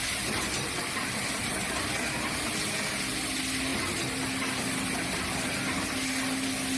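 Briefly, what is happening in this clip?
Automatic rotary cap assembly machine running at production speed: a dense, steady mechanical clatter and hiss from its indexing table and pick-and-place heads.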